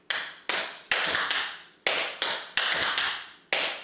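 Metal taps on tap shoes striking a practice board in a run of crisp taps, about two to three a second in short groups, each ringing briefly: double pickups danced starting on the left foot.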